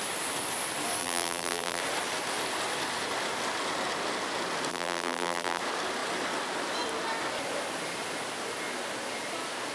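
Large-scale model train running past on its track, over a steady rushing noise like falling water mixed with background voices.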